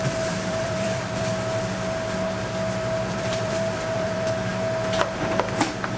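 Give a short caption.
Steady machine hum holding one constant mid-pitched tone over a low drone.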